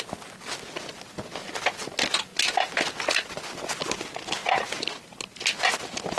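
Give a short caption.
Irregular small clicks, taps and rustles of stiff electrical cable being bent and fed into relay terminals in a distribution board, and of terminal screws being worked with a screwdriver.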